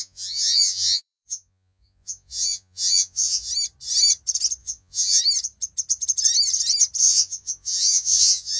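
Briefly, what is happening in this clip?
Sunbird call recording used as a bird-trapping lure.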